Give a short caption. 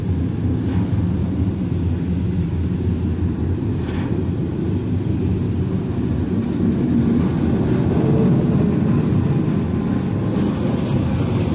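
Slow-moving double-stack intermodal container train rolling past: a steady rumble of steel wheels on the rails, with occasional clacks of wheels over rail joints.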